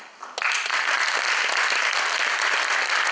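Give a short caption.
Audience applauding.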